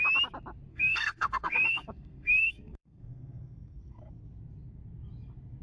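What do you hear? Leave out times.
Grey francolin calling.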